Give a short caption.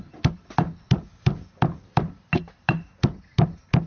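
Stone pestle pounding chilies and garlic in a stone mortar.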